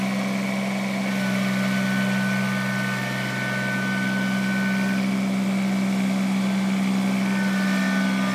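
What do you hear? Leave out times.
Compact tractor engine running steadily while the tractor works a front loader, with a thin higher whine that comes and goes.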